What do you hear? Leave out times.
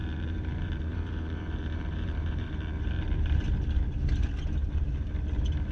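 A vehicle's engine and tyre noise, heard from inside the cabin while driving.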